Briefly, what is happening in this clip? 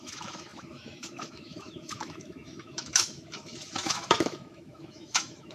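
Lime mixed with water thrown from a bucket onto a pond: a series of splashes and pouring sounds as the mix hits the water.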